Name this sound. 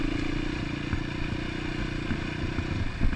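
dirt bike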